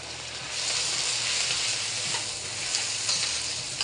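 Aromatics, chilies and broad bean paste sizzling in hot oil in a carbon steel wok while a spatula stirs them. It opens with a sharp clack of the spatula on the wok, and the sizzle grows louder about a second in as the ingredients are turned through the oil.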